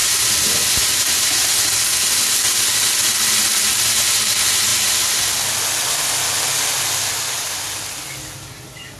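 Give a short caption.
Chicken pieces sizzling steadily as they fry in a hot nonstick frying pan.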